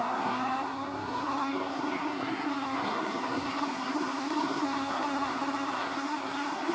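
Car engine running loudly at a steady speed, its pitch creeping slowly upward, then revving up sharply near the end.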